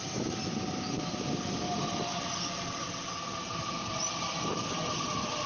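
Sydney Trains double-deck electric train running past, the rumble of its wheels on the track with a faint steady whine over it.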